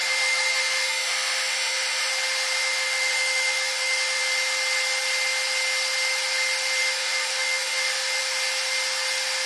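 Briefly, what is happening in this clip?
A handheld power tool running at a steady speed with a constant high whine and abrasive rasp, sanding the scratches out of the friction surface of a Yamaha Axis 90 scooter's clutch bell.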